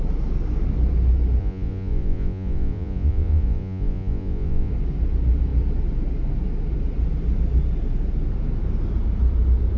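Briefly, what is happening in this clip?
Steady low rumble of a motor coach's engine and road noise heard from inside the passenger cabin while the bus drives.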